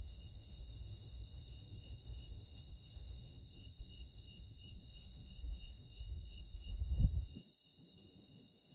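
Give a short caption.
Cicadas singing in a steady, unbroken high-pitched chorus. A low rumble runs beneath it.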